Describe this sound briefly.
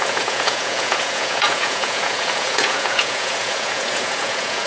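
Broth simmering and sizzling steadily in a frying pan around stuffed fried-tofu pouches.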